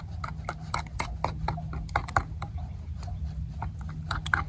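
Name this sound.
spoon and bowl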